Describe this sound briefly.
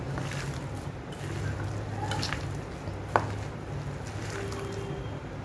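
A hand squishing and kneading a wet mash of jackfruit seeds, chopped onion and coriander leaves in a stainless steel bowl. A few sharp clicks against the bowl stand out over a steady low hum.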